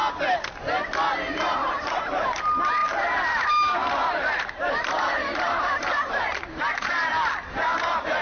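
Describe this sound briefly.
Protest crowd shouting, many raised voices overlapping continuously with no single clear speaker.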